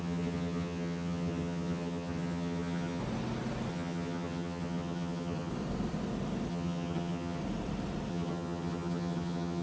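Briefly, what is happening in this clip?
Bus engine drone and road rumble heard from inside the front of a moving coach at highway speed.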